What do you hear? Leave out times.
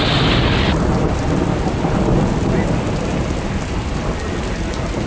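Steady hiss of heavy rain falling on a wet road, with a low rumble underneath.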